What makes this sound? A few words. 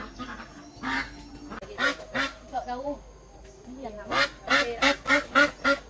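duck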